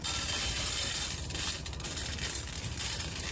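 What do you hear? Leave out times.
Dry cat kibble being poured onto a round metal tray.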